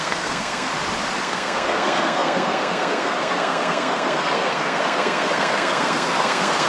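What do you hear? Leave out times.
Rushing mountain creek: a steady hiss of water running over rocks.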